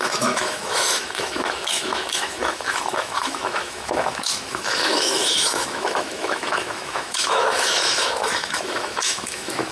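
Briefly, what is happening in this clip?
Close-miked eating: biting into and chewing spicy fried chicken.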